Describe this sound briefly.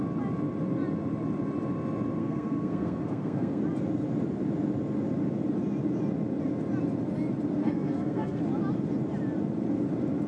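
Airliner cabin noise in flight: a steady, even rush of engines and airflow.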